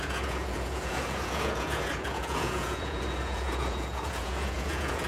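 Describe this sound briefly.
Freight train of loaded tank cars rolling past at a steady speed, the wheels running on the rails with a steady rumble and clacking over the rail joints.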